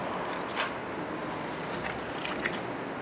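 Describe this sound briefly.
Steel trowel scraping and smoothing a thin layer of wet patching mortar on a concrete floor, a steady gritty swish broken by a few sharper scrapes.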